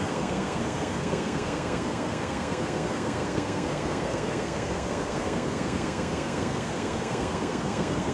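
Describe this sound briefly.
Steady rush of water pouring from a spillway culvert pipe into a pool, churning its surface.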